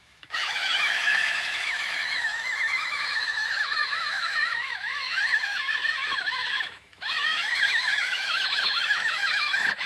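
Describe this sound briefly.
Electric motor and gearbox of an ECX Barrage Gen 2 RC rock crawler whining under throttle.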